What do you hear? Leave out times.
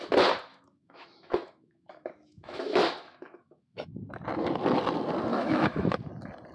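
Skateboard on a hardwood floor: a string of knocks and clacks from the deck and wheels hitting the wood, two of them loud.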